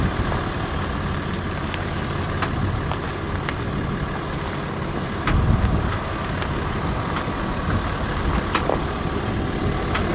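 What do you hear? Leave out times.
Land Rover Discovery 4 crawling slowly along a rocky gravel track: engine running steadily, tyres crunching over stones.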